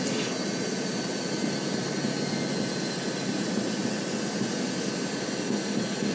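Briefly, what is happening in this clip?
Parker Sonnet fountain pen's gold-plated steel nib writing quickly across paper without stopping: faint scratching with small, irregular ticks from the strokes, over a steady low hiss.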